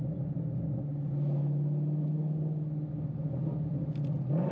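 Ford Mustang's 5.0-litre V8 running steadily under light throttle as the car drives along, heard from inside the cabin. Near the end the revs rise briefly.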